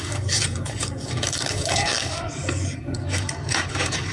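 Styrofoam takeaway boxes and bread being handled on a table: squeaky, crinkly rubbing and scraping of the foam, with one sharp click about three-quarters of the way through.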